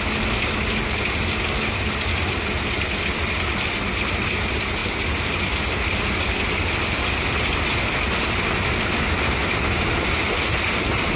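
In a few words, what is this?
rain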